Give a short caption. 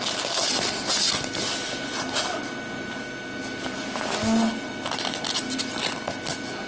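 Small plastic toy parts and a plastic Kinder Surprise capsule being handled, with a paper leaflet crinkling: irregular clicks, taps and rustles.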